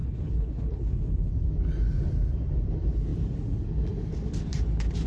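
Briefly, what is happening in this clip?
Double-stack container train passing close by: a steady low rumble of steel wheels on the rails.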